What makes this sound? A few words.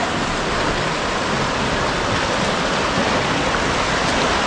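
river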